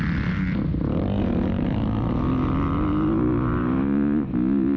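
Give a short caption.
Motocross bike engine at racing speed, revving up and down as the rider works through the gears, with the throttle shut off briefly a few times.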